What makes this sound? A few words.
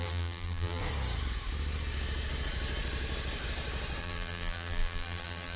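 motorcycle engine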